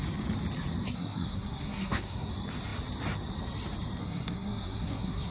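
Crickets trilling steadily in one high tone, with a few short scraping knocks of shovels cutting into the soil, about two and three seconds in.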